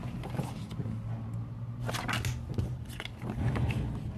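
Clear acrylic stamps and their plastic sheets being handled: a quick run of light clicks and plastic crinkles about two seconds in, then a few softer ones.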